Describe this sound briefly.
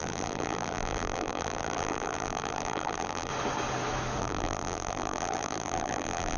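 KiHa 120 single-car diesel railcar running past at a distance, its wheels clattering irregularly over the rail joints, with a low engine drone beneath. A steady high hiss sits over it.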